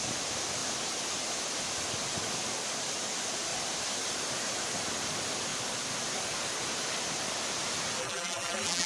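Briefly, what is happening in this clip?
Tall waterfall cascading down a rock face, heard close by as a steady, unbroken rush of falling water.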